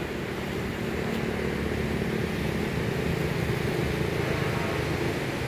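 Steady low motor rumble with a faint hum, growing slightly louder toward the end.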